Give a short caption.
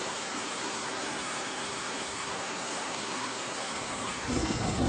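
Steady rain with rolls of thunder.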